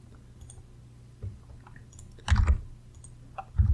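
Scattered clicks of a computer mouse, a short cluster about two and a half seconds in and another sharp click near the end, with faint ticks between.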